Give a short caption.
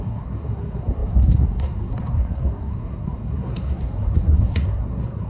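A plastic 3x3 mirror cube being turned by hand, its layers clicking and clacking in irregular clusters of sharp little clicks, over a steady low rumble.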